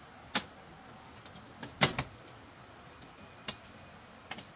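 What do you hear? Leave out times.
Insects chirring in a steady, high-pitched drone.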